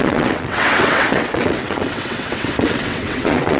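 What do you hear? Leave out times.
Fireworks going off without a break: many sharp overlapping bangs, with stretches of dense crackling between them.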